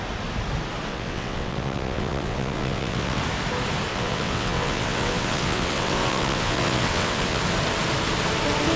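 Pistyll Gain waterfall and the rocky stream below it rushing: a steady wash of falling water that grows slightly louder.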